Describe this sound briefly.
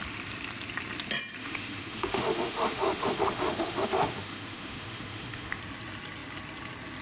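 Oil and whole spices (cumin seeds, garlic, dried red chillies, bay leaves) sizzling steadily in a non-stick frying pan on very low heat, a tadka being tempered. A plastic spoon stirs and scrapes against the pan now and then.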